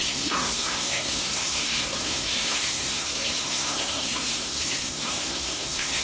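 Steady hiss of running or spraying water, with faint voices in the background and a single sharp knock about half a second in.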